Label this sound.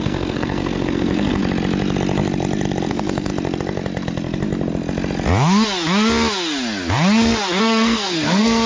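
chainsaw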